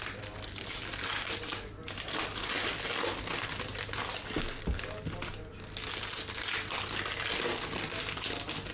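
Foil wrappers of Bowman Baseball jumbo card packs crinkling as they are handled and torn open by hand. The crackling comes in dense runs, with short lulls about one and a half and five and a half seconds in.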